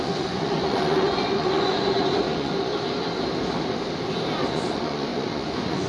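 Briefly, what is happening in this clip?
LRT-2 light-rail train running at speed, heard from inside the passenger car.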